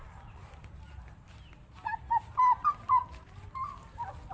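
A bird calling: a quick run of short, loud chirping notes starting about two seconds in, then a few softer notes that drop in pitch near the end.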